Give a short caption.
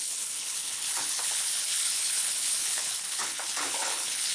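Chicken, spinach and cooked macaroni sizzling steadily in a wok as they are stirred together with a wooden spatula, with a few short scrapes of the spatula against the pan.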